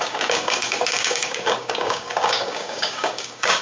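Sizzix Big Shot die-cutting machine hand-cranked, an embossing plate sandwich with metal dies feeding through its rollers with a run of clicks and rattles. One louder clack comes near the end as the plates come free.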